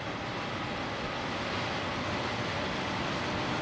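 Steady, even mechanical noise of automated machine tools running on an engine-part machining line, a hiss with a faint hum in it.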